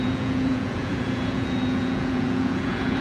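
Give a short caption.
Power car of an E1000-series push-pull Tze-Chiang express standing at an underground platform, giving off a steady low hum over a constant rushing noise.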